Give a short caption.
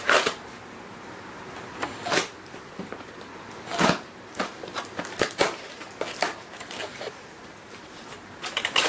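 Cardboard and plastic packaging being handled and pulled out of a glass aquarium, with rustling, scraping and irregular knocks.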